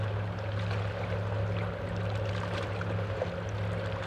Sürther Leinpfad, Köln, Germany - The humming engine of a barge passing.
Recording a barge passing by, the engine humming as it goes.
(Rode NTG-2, Sound Devices MM-1, Zoom H5)